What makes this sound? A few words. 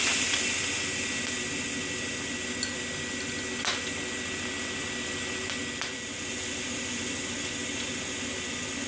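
jigsaw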